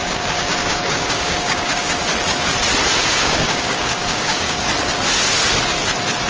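Loud, steady hiss of noise, with a faint high whine that drops out now and then.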